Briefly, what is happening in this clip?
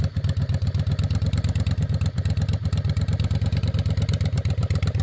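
Yamaha Dragstar 650 bobber's air-cooled V-twin idling through heat-wrapped custom exhaust pipes, with an even, pulsing beat.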